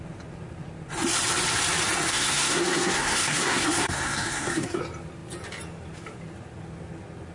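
Water from a tap running into a bathroom sink for about three seconds, starting about a second in, then easing off and stopping.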